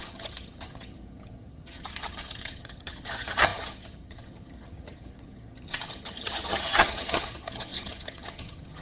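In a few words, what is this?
card pack wrapper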